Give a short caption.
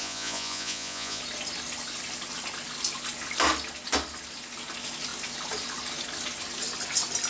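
Egg curry simmering in a kadai on a gas burner: a steady bubbling hiss with faint small pops.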